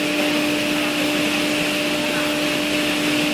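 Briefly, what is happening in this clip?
CNC wood panel saw running steadily: a constant hum with a higher whine over a loud hiss, unchanging throughout.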